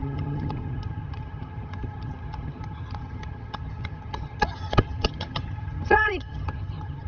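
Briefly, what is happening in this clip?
Outdoor ambience of distant voices, mostly children at play, over a low rumble.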